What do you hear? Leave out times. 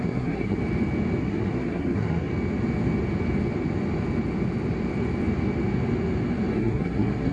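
Cabin noise of a Tupolev Tu-154B's three rear-mounted Kuznetsov NK-8-2U turbofans at takeoff power, through liftoff and the initial climb: a steady, deep rumble with a thin steady whine above it.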